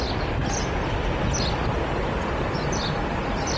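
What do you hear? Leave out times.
Jet airliner passing by.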